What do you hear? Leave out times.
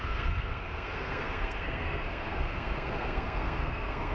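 Airbus A319's twin IAE V2500 turbofan engines at taxi power as the jet taxis past: a steady jet whine and rush.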